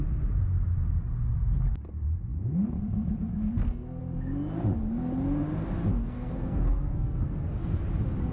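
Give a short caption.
ECU-tuned Bentley Continental GTC's 6.0-litre W12 engine accelerating hard.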